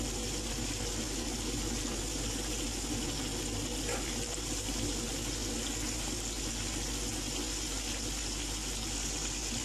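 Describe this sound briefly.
Battered chicken pieces deep-frying in hot oil in a shallow pan.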